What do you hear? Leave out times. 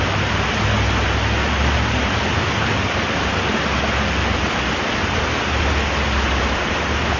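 Stream water rushing steadily.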